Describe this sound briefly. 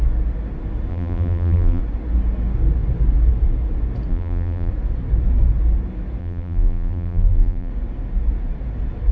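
Car on the move.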